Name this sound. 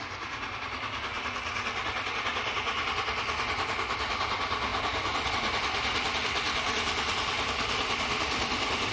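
steam locomotive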